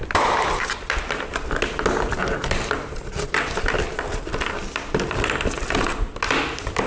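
Irregular plastic clicks and knocks with fabric rustling as the harness straps, buckles and padded cover of a Safety 1st Mellow high chair are worked by hand.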